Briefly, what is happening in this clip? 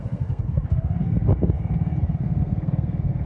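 A vehicle engine running steadily close by, with a fast, even throb and a wavering whine above it, and a few sharp knocks and rattles.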